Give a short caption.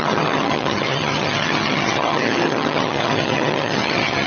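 Bowling alley din: a steady rumble of bowling balls rolling on the lanes and of the pinsetter machinery.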